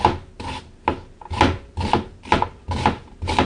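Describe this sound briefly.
Kitchen knife slicing an onion thinly on a plastic cutting board, each stroke ending in a knock on the board.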